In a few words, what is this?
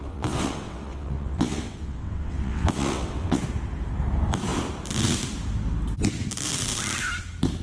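fireworks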